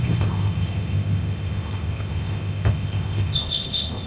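A steady low hum, with soft scraping of a wooden spatula stirring thick curry in a kadai. A brief high tone sounds about three and a half seconds in.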